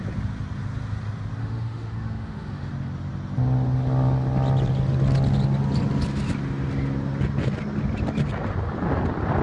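Small motor-vehicle engine running while riding through traffic, with a steady hum; about three and a half seconds in it changes abruptly to a louder, clearer engine drone, which turns into a rougher rushing noise near the end.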